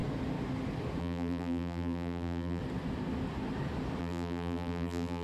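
Chu-Kuang express passenger coaches rolling past alongside the platform: a steady rumble of wheels on rail with a constant low hum.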